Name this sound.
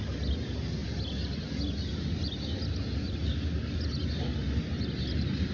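aircraft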